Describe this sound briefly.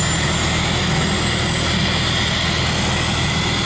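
Twin rear-mounted turbofan engines of a small business jet running at taxi power: a steady jet whine over a low hum, its high tones slowly drifting in pitch.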